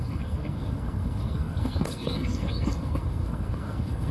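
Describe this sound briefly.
Birds chirping here and there over a steady low outdoor rumble, with a few sharp clicks or knocks.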